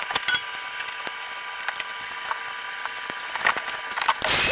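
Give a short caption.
Light clicks of wires and a connector being handled.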